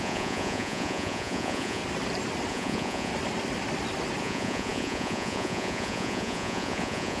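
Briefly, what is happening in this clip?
River water flowing, a steady, even rushing.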